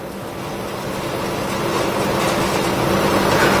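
Steady background noise with a faint hum, growing slowly louder over the few seconds.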